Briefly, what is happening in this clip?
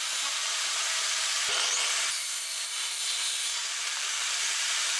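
Benchtop table saw ripping a wide wooden board.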